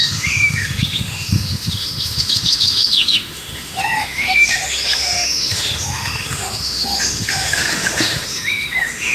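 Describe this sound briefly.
Birds chirping and trilling outdoors.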